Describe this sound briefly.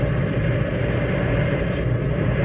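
Chevrolet Spin 1.2 LT cruising steadily on a highway: a steady low rumble of tyres on the road, with engine hum.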